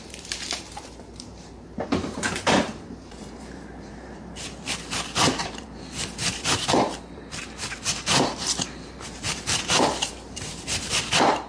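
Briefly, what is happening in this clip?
Kitchen knife slicing through a head of cabbage on a wooden cutting board.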